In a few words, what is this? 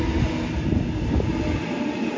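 electric train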